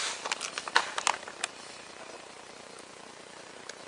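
Plastic bag of Epsom salt crinkling as it is handled, with a few light clicks and taps in the first two seconds.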